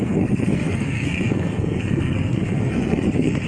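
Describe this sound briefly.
Wind buffeting the microphone over open water, a dense fluctuating low rumble.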